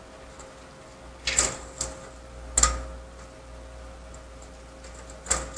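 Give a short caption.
A cockatiel clambering on the metal rail of a window blind.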